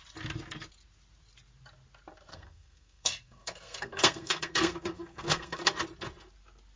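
Light clicks and rattles of a sheet-metal enclosure door and its key lock being handled, coming thickest in the second half.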